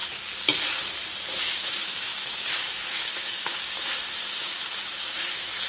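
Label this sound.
stir-frying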